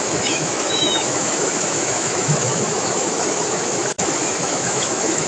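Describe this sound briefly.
River water pouring over a low weir and through rapids: a steady, even rush of water, broken by two very brief dropouts.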